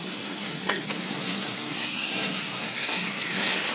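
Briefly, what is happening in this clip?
Fireworks going off: steady crackling and fizzing.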